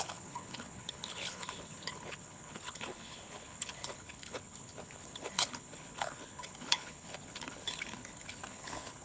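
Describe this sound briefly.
Metal spoons clicking against ceramic soup bowls and people eating and slurping soup.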